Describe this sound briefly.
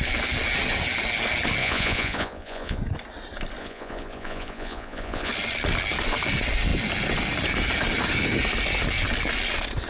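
Mountain bike rolling over rock and dirt, with low rumble and knocks from the rough trail.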